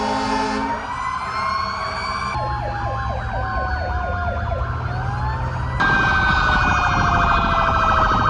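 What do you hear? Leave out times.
Several emergency-vehicle sirens sounding at once from police cruisers and fire trucks: wails rising and falling, overlapping one another.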